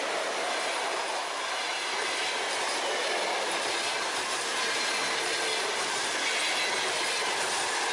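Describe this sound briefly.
Passenger train hauled by a ChS7 DC electric locomotive passing close by: a loud, steady rolling rumble and rattle of coach wheels clattering over the rail joints.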